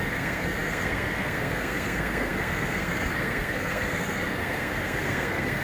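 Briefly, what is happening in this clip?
Steady outdoor ambience: an even, low rumble of distant road traffic.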